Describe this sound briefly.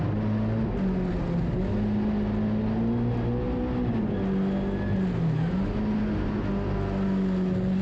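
Fiat 133 folk-race car's engine pulling hard while driving, heard from inside the stripped cabin; its note rises and falls with the throttle and gear changes, dropping sharply a couple of times as the driver lifts off.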